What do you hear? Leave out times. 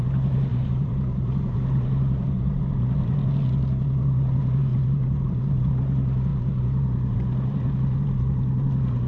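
Yamaha outboard motor on a bass boat running steadily at a low, even pitch as the boat cruises slowly, with water rushing along the hull.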